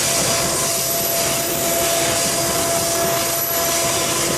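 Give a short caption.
Loaded coal hopper wagons of a long freight train rolling past on the rails, a steady rumble of wheels.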